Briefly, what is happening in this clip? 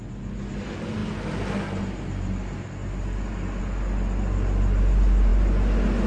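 A vehicle passing by.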